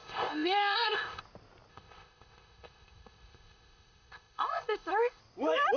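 Human voices screaming and yelling without words: one long high scream about half a second in, then a quick run of short shouted cries that rise and fall in pitch near the end.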